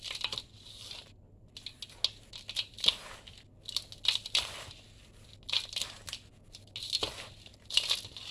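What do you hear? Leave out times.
Dry, crunchy sand-cement mix being crushed between fingers and let fall into a stainless steel bowl.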